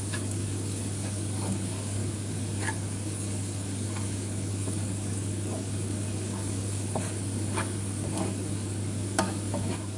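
Cauliflower rice sizzling in a frying pan as a wooden spoon stirs and scrapes it, with scattered short scrapes and knocks of the spoon against the pan, the sharpest one near the end, over a steady low hum.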